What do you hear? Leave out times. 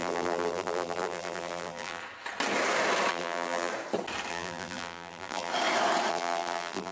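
Skateboard wheels rolling over concrete, broken by several sharp clacks of the board popping and landing, in a run of short cuts where the rolling noise starts and stops abruptly.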